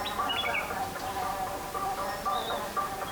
Nullatanni, Munnar, Kerala, India - dawn in Munnar - over the valley 2
dawn in Munnar - over the valley 2
6 November, ~06:00